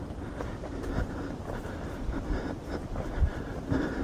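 A hiker's footsteps on a dirt forest trail: soft, uneven steps about twice a second. A low wind rumble on the microphone runs under them.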